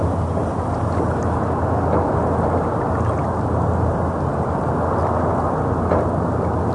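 Small waves lapping on a pebble lakeshore, with a few soft clicks, over a steady low hum of road traffic.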